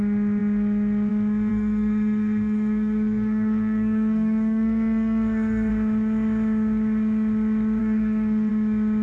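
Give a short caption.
Radio-controlled model airplane's motor and propeller running at steady flying throttle, heard from on board as a loud, even drone.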